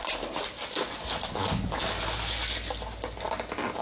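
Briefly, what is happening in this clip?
Wrapped trading card packs crinkling and a cardboard card box being handled, with scattered taps and clicks as the packs are pulled out and set down on the table.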